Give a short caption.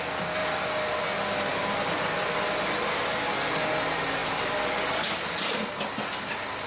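John Deere tractor's diesel engine idling steadily, its pitch shifting a couple of times, with a few sharp knocks over it.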